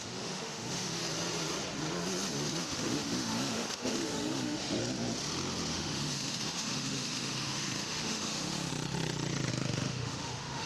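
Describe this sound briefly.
Enduro motorcycle engine revving hard and unevenly, its pitch rising and falling over and over as the throttle is worked.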